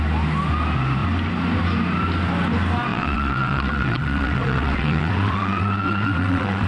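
Emergency vehicle sirens wailing, their rising and falling tones overlapping one after another over a steady wash of street noise.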